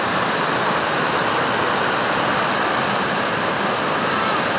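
The Little River, swollen by heavy rain, rushing over a rocky falls and rapids: a steady, unbroken whitewater rush.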